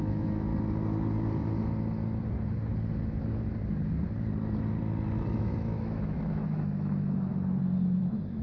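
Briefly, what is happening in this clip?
A 70cc motorcycle's single-cylinder four-stroke engine, fitted with an aftermarket exhaust, revving up under way.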